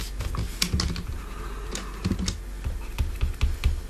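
Stylus tapping and scratching on a tablet while digits are handwritten: a run of light, irregular clicks.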